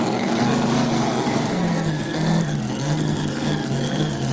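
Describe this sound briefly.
Diesel pulling truck's engine running at the line.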